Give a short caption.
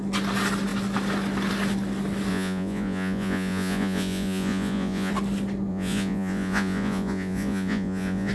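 Zippers and Oxford fabric of a laptop backpack being handled: scratchy rustling and zipping.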